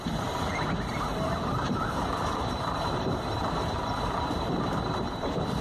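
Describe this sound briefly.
Diesel-hauled passenger train running at speed, heard from aboard a coach: a steady rumble of wheels on the track with scattered small clicks.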